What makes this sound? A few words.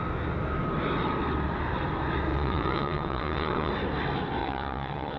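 engine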